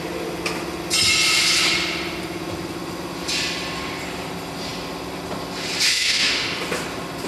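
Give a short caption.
Automatic ribbon bow-making machine running: a steady motor hum under repeated short hisses of air from its pneumatic cylinders.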